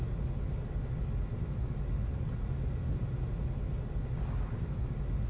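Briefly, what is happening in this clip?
Steady low rumble of a car driving at road speed, heard from inside the cabin: engine, tyre and road noise.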